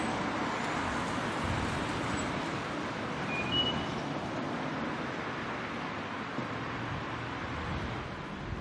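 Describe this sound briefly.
Street traffic: a car passes close by.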